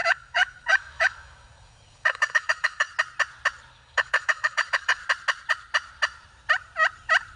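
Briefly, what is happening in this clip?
Turkey call worked aggressively, imitating a hen.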